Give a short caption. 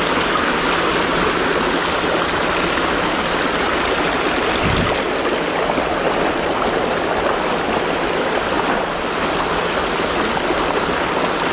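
Steady rush of a shallow river riffle running over stones.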